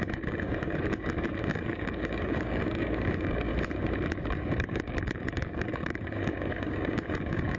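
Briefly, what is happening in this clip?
Classic two-stroke scooter engine running steadily at riding speed, mixed with wind noise on the mounted microphone and tyres rolling on a gravel and dirt road.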